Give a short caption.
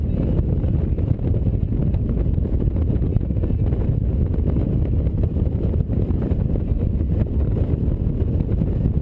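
Touring motorcycle cruising at highway speed: a loud, steady low rumble of wind buffeting the microphone mixed with engine and tyre noise.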